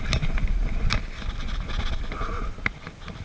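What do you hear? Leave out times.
Downhill mountain bike ridden fast over a rough dirt and grass track: a constant low wind rumble on the microphone, with frequent sharp clicks and rattles from the bike as it hits the bumps.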